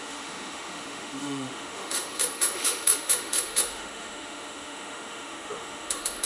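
Ratchet thimble of a three-point internal bore micrometer clicking as it is turned in the bearing bore. The ratchet slips as the anvils seat against the bore wall. There is a run of about seven quick clicks, about five a second, then four more near the end.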